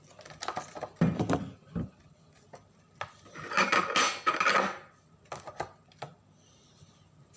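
Handling noises from a Paldo Jumbo Noodle cup and its paper lid on a table: two bouts of rustling and clattering, about a second in and again around four seconds in, then a few light knocks.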